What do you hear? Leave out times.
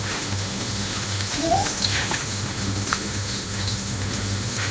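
Seasoned red snapper fillets sizzling in hot oil on a flat pan as they are laid in one after another.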